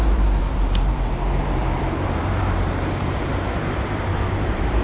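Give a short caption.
City street traffic: cars passing on a road, with a steady low rumble of traffic noise that swells now and then.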